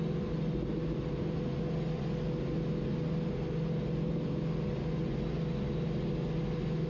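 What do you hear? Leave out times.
Robinson R44 helicopter in steady cruise flight: its six-cylinder Lycoming piston engine and rotors running as an even, unchanging drone, with a faint high whine above it.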